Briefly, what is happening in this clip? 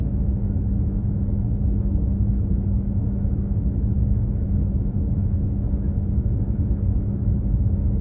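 Container ship's engine and machinery drone while underway: a steady low rumble with a constant hum.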